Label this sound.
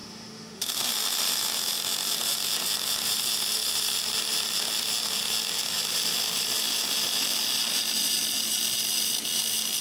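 welding arc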